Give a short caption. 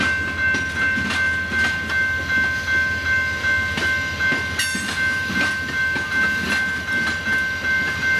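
Amtrak Superliner passenger cars rolling past with a low rumble and clicking of wheels on rail, while a grade-crossing bell rings in a steady, even rhythm throughout.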